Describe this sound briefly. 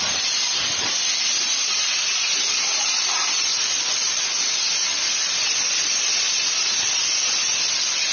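Aluminium wire metallizing spray gun running continuously: a steady hiss as its gas and air jet sprays molten aluminium onto the steel girders.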